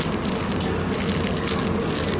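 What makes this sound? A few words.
slime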